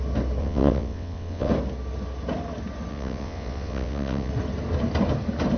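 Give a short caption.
John Deere 350G excavator's diesel engine working under load while its steel bucket digs and scrapes through loose stones and gravel, with repeated clatters and knocks of rock.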